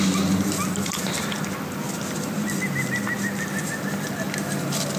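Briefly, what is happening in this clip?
Donkey chewing dry tobacco plants, with crunching and rustling of the brittle stalks and a few sharp snaps as it tears them.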